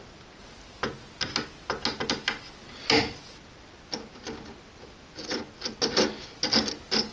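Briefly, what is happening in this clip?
Irregular clicks and taps of hands and a screwdriver handling parts on a workbench beside a computer motherboard.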